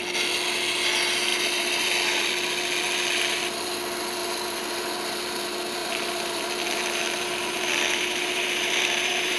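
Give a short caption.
Band saw running and cutting a curve through a glued-up hardwood cutting board, the blade's cutting noise swelling and easing several times as the board is fed and turned, over the saw's steady hum.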